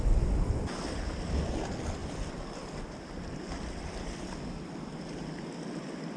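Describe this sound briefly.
Sea waves washing against shoreline rocks.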